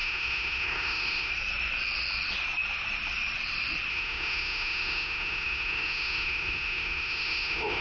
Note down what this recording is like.
Dogs barking, Frogs chirping, Bird sounds